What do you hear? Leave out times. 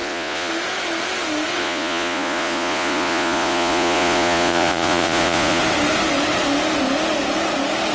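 Super Stock diesel pulling truck's engine running flat out under load as it drags a weight-transfer sled.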